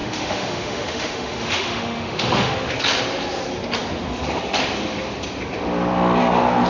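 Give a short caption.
Echoing ambience of a large, near-empty shopping-mall hall.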